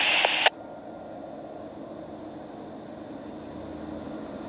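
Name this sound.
diesel locomotive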